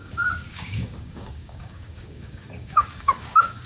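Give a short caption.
Airedale Terrier puppies, about four and a half weeks old, yelping in play. A few faint whines come first.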